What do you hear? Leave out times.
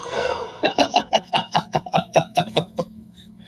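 A phone video played back through the phone's small speaker held to a microphone, over a steady hum.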